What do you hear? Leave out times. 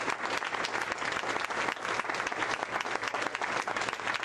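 Audience applauding: a long, steady round of clapping from many hands.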